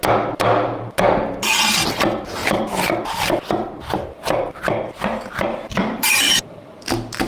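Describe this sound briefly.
Chef's knife chopping onion, green bell pepper and green chillies on a wooden cutting board.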